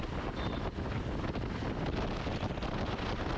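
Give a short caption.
Wind buffeting the camera microphone on a KTM 390 Adventure riding at road speed: a loud, steady rush, heaviest in the low end, that covers the engine.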